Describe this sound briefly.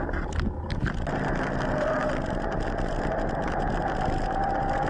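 Steady rushing wind and tyre noise on the microphone of a camera riding on an e-mountain bike along a paved road.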